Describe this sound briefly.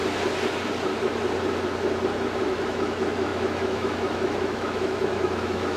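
Cruise ship's engine running steadily underway, a continuous drone with a low hum and a steady mid-pitched tone.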